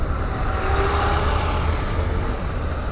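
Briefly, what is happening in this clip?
Yamaha Lander 250 single-cylinder motorcycle riding in city traffic: the engine running under heavy, steady wind rush on a helmet-mounted camera microphone.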